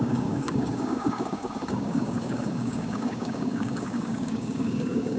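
Steam wand of a DeLonghi Magnifica S (ECAM23210B) espresso machine frothing milk in a mug: a steady, low-pitched hiss of steam bubbling through the milk.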